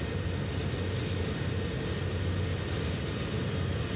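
Steady low engine drone of a train running out of sight, with a constant hum over it.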